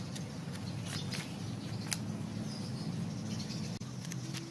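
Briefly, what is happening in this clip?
Light scattered clicks and knocks of a plastic cookie cutter pressing through chocolate oat dough on a wooden board and the cut pieces being set on a metal tray, over a steady low hum.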